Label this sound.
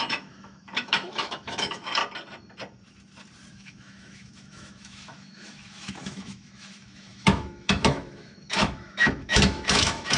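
impact wrench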